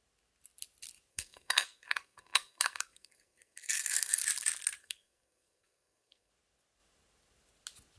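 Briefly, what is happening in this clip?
Small plastic makeup containers being opened and worked over a glass dish of clear slime: clusters of sharp clicks, crackles and crunches as the makeup is broken out.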